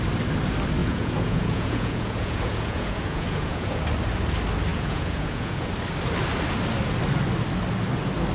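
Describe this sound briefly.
Steady rumble and rushing noise of a river boat underway: engine drone with water and wind noise.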